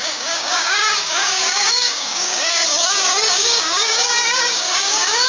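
Several electric radio-controlled off-road cars running on a dirt track, their motors whining in overlapping tones that rise and fall quickly as they accelerate and slow through the corners, over a steady hiss.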